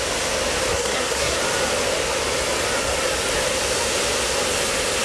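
Hot air balloon propane burners firing in a steady, loud roar that cuts in suddenly at the start and holds without a break.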